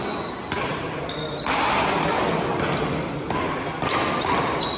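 Badminton rally: a string of sharp racket strikes on the shuttlecock, the loudest about one and a half seconds in, ringing on in the hall, with brief high squeaks of shoes on the court mat.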